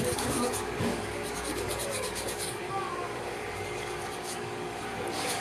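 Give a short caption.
A toothbrush scrubbing a phone's charging port and circuit board: soft, scratchy bristle rubbing.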